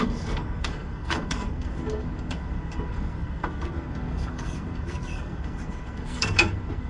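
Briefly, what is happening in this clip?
Irregular metallic clinks and knocks of a tour-pack mounting rack being handled and fitted onto a Harley-Davidson Street Glide's rear fender, with a few louder knocks.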